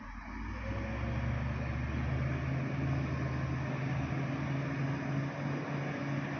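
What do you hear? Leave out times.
Crawler bulldozer's diesel engine working hard as it pushes a load of soil.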